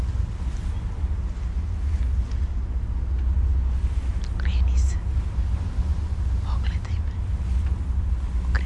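Steady low rumble of a ship underway at sea, the loudest sound throughout. Three short, faint whispers break over it about halfway in, near three-quarters and near the end.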